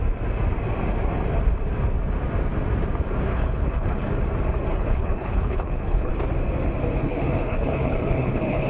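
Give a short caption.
Heavy wind noise on the microphone of a 2008 Honda Nighthawk 250 motorcycle riding at road speed, with the bike's engine running underneath.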